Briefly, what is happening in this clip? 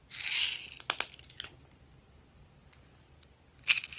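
Glossy slime being stretched, folded and pressed by hand, giving irregular bursts of sharp crackling and popping clicks.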